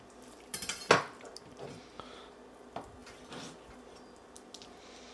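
Kitchen knife knocking and scraping on a cutting board while raw venison is sliced, with a cluster of sharp clacks about half a second in and a few lighter knocks later.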